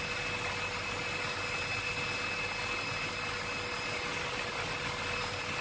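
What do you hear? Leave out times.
Helicopter noise heard from inside the cabin: a steady rush with a constant high whine over it, unchanging in pitch.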